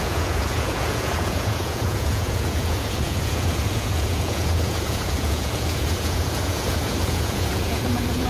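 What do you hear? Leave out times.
A car ploughing through floodwater on a submerged road: a steady rush and wash of water pushed aside by the car, over a low engine and road rumble.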